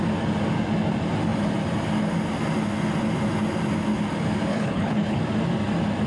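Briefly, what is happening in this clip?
Coleman TG9S gas furnace running steadily just after start-up with its burners lit: a constant hum over an even rush of air and flame.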